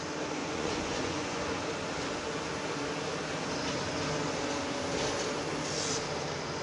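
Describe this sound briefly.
Liebherr R 946 crawler excavator working, its diesel engine and hydraulics running steadily with a whine that rises and falls under load.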